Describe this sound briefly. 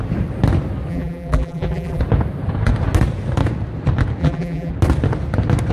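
Fireworks display.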